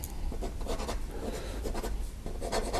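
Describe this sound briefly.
Ballpoint pen scratching across drawing paper in quick, repeated sketching strokes.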